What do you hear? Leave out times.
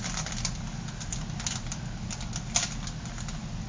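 Plastic bag of shredded cheese crinkling and rustling in irregular bursts as it is pulled and worked at to open it, over a steady low hum.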